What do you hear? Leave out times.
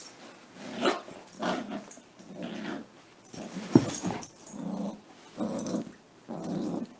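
A Labrador and a puppy play-growling as they mouth and tug a toy: a run of short growls, one after another.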